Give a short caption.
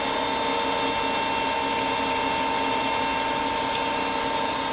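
A metal lathe starting up: near silence.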